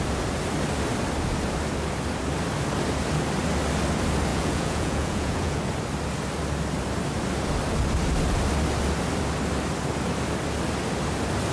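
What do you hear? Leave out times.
Seawash churning in the wake behind a cross-channel ferry, heard from the stern.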